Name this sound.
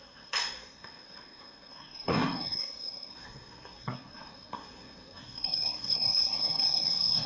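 cricket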